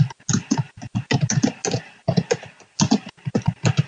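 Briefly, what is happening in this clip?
Typing on a computer keyboard.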